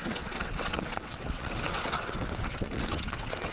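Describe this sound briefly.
Mountain bike descending a rough dirt trail over rocks and roots: continuous rumble of tyres on dirt, with frequent knocks and clatter from the bike hitting rocks. Wind buffets the camera microphone.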